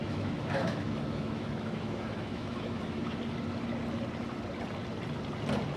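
Steady rushing outdoor background noise, with two short sharp knocks, about half a second in and near the end.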